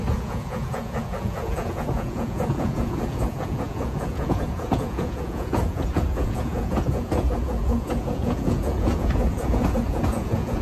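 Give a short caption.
Narrow-gauge steam train running along the line, a steady rumble with wheels clacking over the rail joints.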